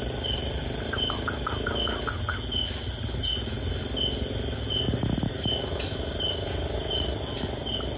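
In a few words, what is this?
crickets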